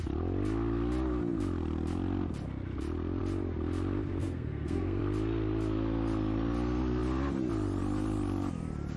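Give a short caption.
Dirt bike engine pulling under throttle, its pitch climbing and dropping again and again as the rider accelerates and backs off along a dirt track.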